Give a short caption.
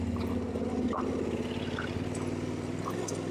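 Yamaha Ténéré 700's parallel-twin engine running steadily at low revs.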